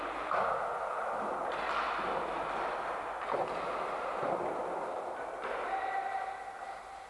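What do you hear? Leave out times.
Sharp knocks of inline hockey pucks being struck and hitting hard surfaces, about ten of them at irregular intervals, each ringing on in a long echo around a large sports hall. Players' distant voices call out in between.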